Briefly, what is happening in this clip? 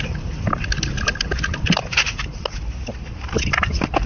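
Hand tools working at the front wheel hub nut of a VAZ 2102: scattered, irregular metallic clicks and clinks over a low steady hum.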